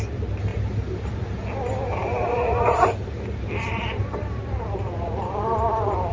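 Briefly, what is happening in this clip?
Week-old newborn puppies whimpering: two thin, wavering cries.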